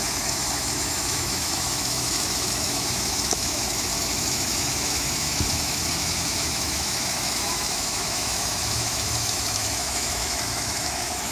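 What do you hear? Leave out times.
Steady outdoor street ambience: a low rumble of idling engines under a constant high hiss, with no sudden events.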